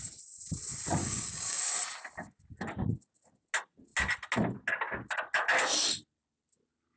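Metal scraping, then irregular clanks and knocks as a metal pipe is handled against the sheet-metal grain bin of a rice combine harvester. The sound cuts off suddenly about six seconds in.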